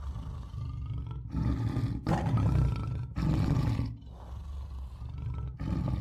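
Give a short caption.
Tiger roaring repeatedly.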